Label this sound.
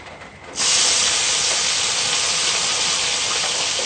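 frying oil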